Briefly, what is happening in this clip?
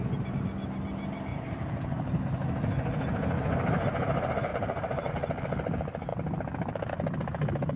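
Robinson R44 helicopter flying low and manoeuvring, its piston engine and rotor running steadily.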